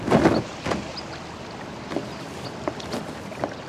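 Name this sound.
knocks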